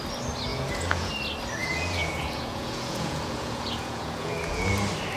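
Garden birds chirping and calling: scattered short, high chirps and whistles over a faint steady low hum, with a single soft click about a second in.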